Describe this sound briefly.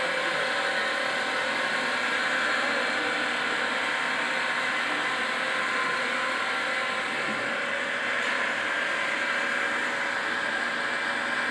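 Machinery running steadily, a constant even drone with a faint hum and no pauses or changes.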